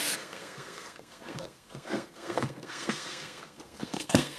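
Large cardboard box being opened and handled: a short loud rasp at the very start, then rubbing and scraping of cardboard with scattered light knocks.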